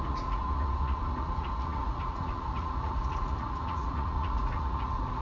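Electric hospital bed's motor running as the bed is lowered: a steady whine with a low hum and faint regular ticking, with a click near the end.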